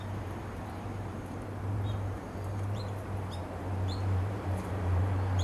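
Canaries giving a handful of short, high chirps, spaced irregularly, over a steady low hum.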